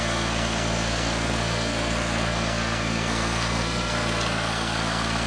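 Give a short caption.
John Deere 318 garden tractor's two-cylinder Onan engine running at a steady speed with the snowblower mounted, heard close up from the seat.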